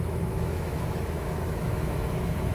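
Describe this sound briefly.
1983 Daihatsu Taft's engine running steadily at highway cruise, held around 2200–2500 rpm, with road noise, heard from inside the cabin.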